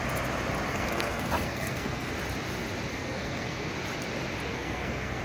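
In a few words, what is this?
wind and surf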